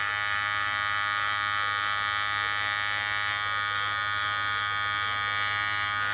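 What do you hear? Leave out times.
Gold cordless hair clipper running with a steady buzz as it cuts a child's hair short.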